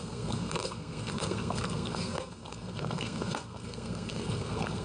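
Newfoundland dog chewing a raw chicken wing, its teeth crunching through the bones with about five sharp cracks spread over a few seconds.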